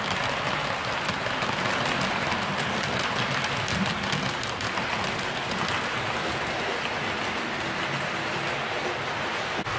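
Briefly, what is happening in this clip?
HO-scale model passenger train, hauled by a C57 steam locomotive model, rolling along the track: a steady rushing rumble of metal wheels on rail.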